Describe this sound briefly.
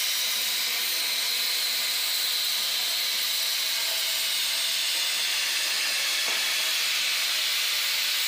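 Plasma torch of an IWM 5-axis CNC tube-cutting machine cutting square steel tube: a loud, steady hiss of the plasma arc and gas jet.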